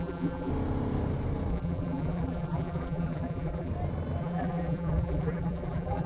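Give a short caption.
Motorcycle engine running steadily while riding slowly through city traffic, with the noise of the surrounding vehicles.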